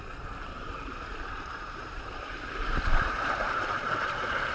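Water rushing down a water slide flume as the rider sets off and slides through it, heard muffled through a GoPro's waterproof housing; the rush grows louder about three seconds in as the ride picks up speed.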